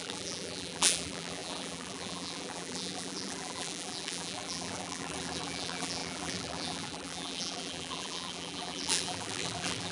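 Outdoor ambience with many short, high-pitched animal chirps scattered throughout, over a steady background hiss. Two sharp clicks stand out, one about a second in and one near the end.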